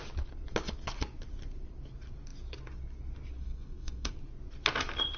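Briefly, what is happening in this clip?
A deck of tarot cards being shuffled by hand.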